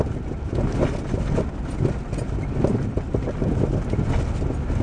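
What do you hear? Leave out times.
Inside the cabin of a 1998 Jeep Grand Cherokee ZJ driving over a rough gravel desert track. A steady low rumble of engine and tyres runs under frequent irregular knocks and rattles from the suspension and body as it goes over the bumps.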